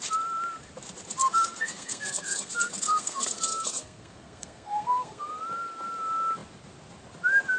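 A person whistling a short tune, single clear notes stepping up and down with one longer held note near the middle. A scratchy rustle runs under it for about two seconds early in the tune.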